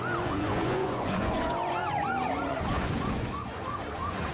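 Police car siren in a fast up-and-down yelp over the noise of speeding car engines, with one long siren tone sliding slowly down in the middle.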